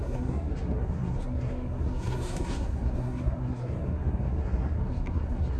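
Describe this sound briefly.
A man chewing a mouthful of cheeseburger, faint wet chewing clicks over the steady low hum of a car cabin.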